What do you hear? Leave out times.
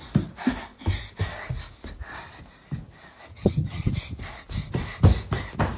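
Phone handled by someone on the move.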